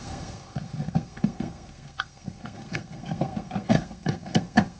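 Plastic cable pass-through wall plate being pressed and fitted into a hole cut in drywall: irregular clicks, taps and light knocks of plastic against the wall, mixed with cables and hands rubbing.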